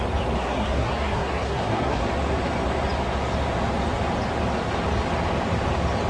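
Steady beach ambience: a continuous rumbling wash of surf and wind noise, with no distinct events.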